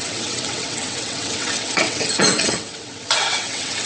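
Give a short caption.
Shrimp, tempeh and vegetables sizzling in a stainless steel wok over a gas burner.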